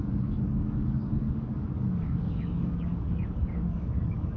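A motor running with a steady low hum, its pitch shifting slightly about two seconds in, while small birds chirp faintly.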